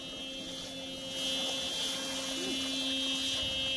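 A steady hum, low and even in pitch, with a set of fainter high steady tones above it over faint background noise.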